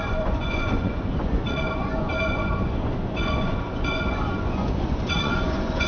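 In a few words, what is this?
steam locomotive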